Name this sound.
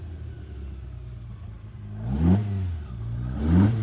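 car burnout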